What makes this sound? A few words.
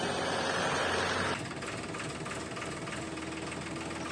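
insect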